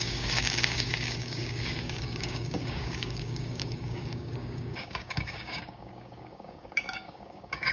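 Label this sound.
frying food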